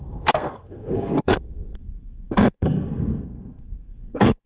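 Thompson submachine gun (Tommy gun) firing .45 ACP rounds: about six sharp shots, irregularly spaced over a few seconds.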